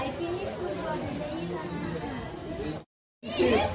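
People talking and chattering around a toddler. The sound drops out completely for a moment about three seconds in, and the voices come back louder.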